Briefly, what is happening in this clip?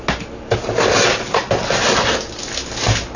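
Foil trading card packs being torn open and their wrappers crinkled, heard as irregular rustling bursts with small clicks.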